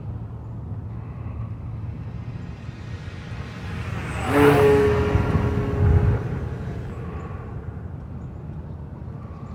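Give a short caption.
Electric motor and propeller of a HobbyZone Carbon Cub S+ RC plane buzzing as it flies low overhead.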